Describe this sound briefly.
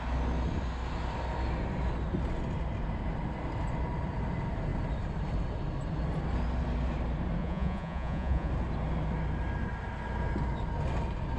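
Inside a semi-truck cab at highway speed: the diesel engine and road noise rumble steadily.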